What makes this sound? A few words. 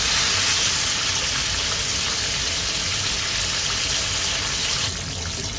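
frying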